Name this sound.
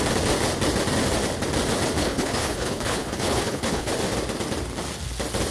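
fireworks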